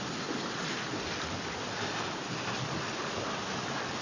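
Shallow stream water rushing steadily over rocks, close to the microphone.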